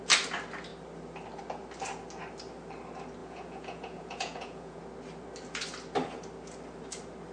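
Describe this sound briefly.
About ten light, irregularly spaced clicks and taps of a metal measuring spoon against plastic spice jars and a small bowl as ground spices are measured out, over a faint steady hum.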